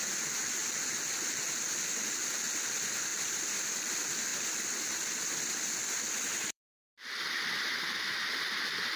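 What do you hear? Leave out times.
Small waterfall pouring steadily down a rock face, a continuous loud rush of water.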